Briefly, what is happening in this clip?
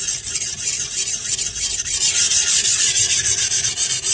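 A sharpening stone on the guide rod of a Sytools Beast guided knife sharpener being stroked back and forth along a steel chef's knife edge: a steady, high scraping hiss.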